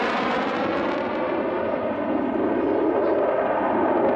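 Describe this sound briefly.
BAE Hawk jet trainer flying past overhead, the steady, loud rush of its Adour turbofan with faint bands falling in pitch as it goes by.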